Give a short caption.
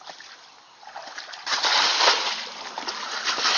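Feet wading through a shallow muddy ditch with small sloshes and splashes.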